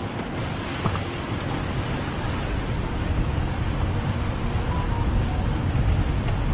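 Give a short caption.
Wind on the microphone over the steady wash of water churned up by passing motorboats' wakes, with the low hum of their engines underneath.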